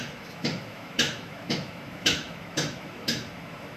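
Even, clock-like ticking, about two ticks a second, seven ticks in all.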